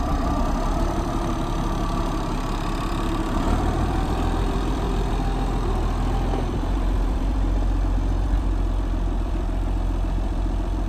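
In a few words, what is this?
tractor engine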